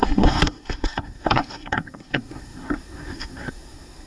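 Knocks and clatters of gear being handled aboard a small fishing skiff: a quick run of them over the first second and a half, then a few scattered ones, fading to faint background.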